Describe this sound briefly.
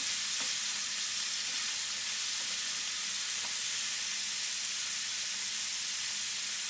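Mixed vegetables stir-frying in a pan, a steady sizzle as a wooden spatula turns them.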